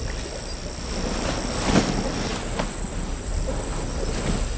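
Insects chirring steadily at one high pitch over a low steady rumble, with a single short knock about one and a half seconds in.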